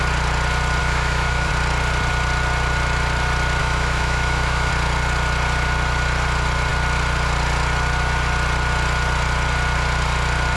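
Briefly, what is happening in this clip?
Small petrol engine of a hydraulic log splitter running steadily at constant speed.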